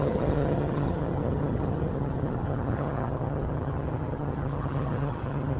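Steady low rumble of highway traffic crossing the bridge deck overhead, heard from beneath the bridge.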